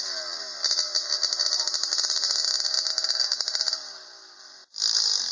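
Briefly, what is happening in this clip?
Dirt bike engine revving hard and unevenly, its pitch wavering, as the downed bike is worked up a steep dirt slope.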